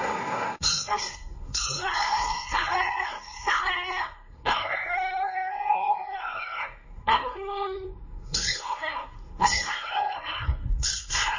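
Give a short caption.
Husky-type dog howling and yowling in a long string of rising and falling calls.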